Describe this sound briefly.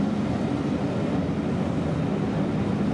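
Passenger train coaches rolling past at low speed: a steady rumble of wheels and running gear on the track.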